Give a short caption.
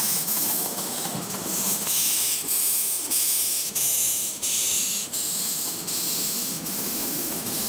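Miniature live-steam locomotives on riding-scale track: steam hiss with a regular beat of exhaust and wheels clicking on the rails as one train passes.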